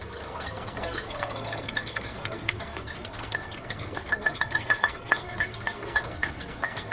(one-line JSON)
{"title": "Kottbusser Straße/Hermannplatz - Mietendeckel Protest", "date": "2021-04-15 18:25:00", "description": "After the federal constitutional court ruled the \"Mietendeckel\" (rentcap) in Berlin null, around 10.000 Berliners gathered on the same day to protest the ruling.\nRecorded in the middle of the protest on a sound device recorder with Neumann KM 184 mics.", "latitude": "52.49", "longitude": "13.43", "altitude": "42", "timezone": "Europe/Berlin"}